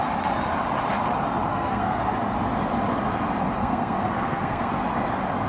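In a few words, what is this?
car traffic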